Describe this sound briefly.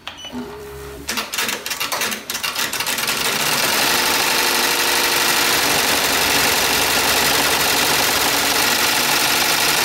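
MakeIT P&E 15-needle commercial embroidery machine starting up with a few sharp clicks.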